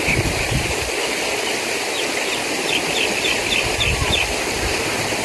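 Small songbirds chirping faintly, with a quick run of short high notes through the middle. Wind buffets the microphone with a low rumble near the start and again near the end.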